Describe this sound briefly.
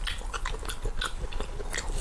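A person eating braised pork close to a clip-on microphone: continuous biting and chewing with wet mouth and lip smacks and occasional crunchy bites.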